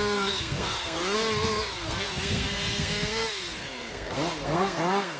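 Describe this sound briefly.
Husqvarna 545 two-stroke chainsaw cutting apple wood, its engine pitch rising and falling again and again through the cuts.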